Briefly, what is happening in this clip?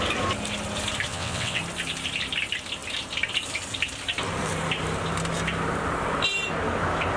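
Batter-coated chicken strips deep-frying in hot oil in an iron wok, a continuous sizzle dense with fine crackling as they are stirred, over a steady low hum. The sizzle changes level abruptly several times.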